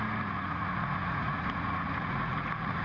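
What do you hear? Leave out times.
Ski-Doo 800 two-stroke snowmobile engine running at a steady cruise.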